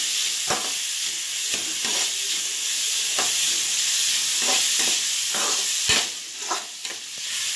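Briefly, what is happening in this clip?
Chopped carrot and onion frying in oil in a metal kadai as they are stirred: a steady sizzle.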